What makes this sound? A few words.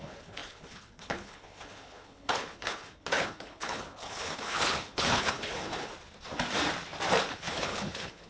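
packaging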